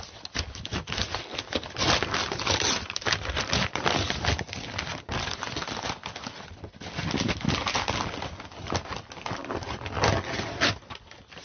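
Brown kraft paper wrapping being torn open and crumpled by hand: a dense run of irregular rustling, crackling and ripping.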